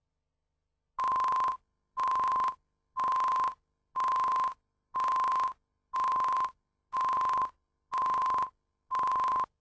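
Countdown-leader beep tone: one steady pure beep about once a second, nine in all, each a little over half a second long. It is the leader's cue tone counting down to a cut point.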